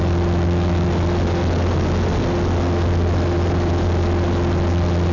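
Piper Cherokee's piston engine and propeller droning steadily, loud from inside the cockpit.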